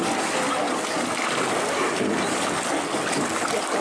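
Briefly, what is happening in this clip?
Water lapping and splashing around a small wooden rowboat as it is rowed along a river.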